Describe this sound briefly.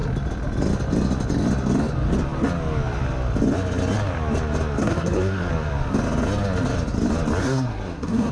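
Yamaha dirt bike engine being ridden slowly through thick brush, its revs rising and falling over and over as the throttle is blipped on and off. Scattered clicks and knocks sound over the engine throughout.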